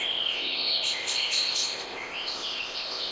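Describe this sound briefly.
Several songbirds singing at once, a dense chorus of short high chirps and trills over steady background hiss.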